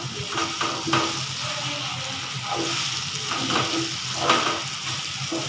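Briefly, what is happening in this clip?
Raw mango cubes and sugar sizzling in hot oil in a nonstick frying pan while a slotted spatula stirs them, with irregular scraping strokes against the pan.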